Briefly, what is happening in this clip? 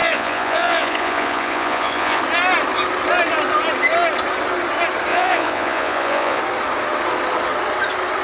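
Several farm tractors' diesel engines running under load as they pull harrows through dry soil, with people's voices heard over them at times.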